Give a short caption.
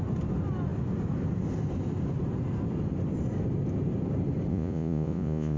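Steady cabin roar of an Airbus A320-family jet airliner in flight, heard at a window seat: engine and airflow noise holding an even, deep rush.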